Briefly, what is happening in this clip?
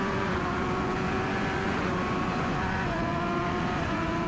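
2021 BMW S1000RR M Package inline-four engine pulling hard under full acceleration.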